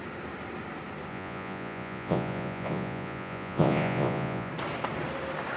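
A diving springboard knocks as a diver hurdles and takes off, followed about a second and a half later by the splash of his entry into the pool, over steady crowd and pool-hall ambience. The entry is under-rotated: the final somersault is not completed and the diver goes in almost head first.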